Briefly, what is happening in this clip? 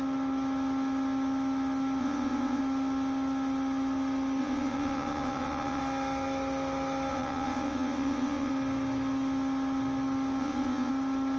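Steady, loud drone of a ship's running machinery, one constant pitched hum with its overtones that never changes speed.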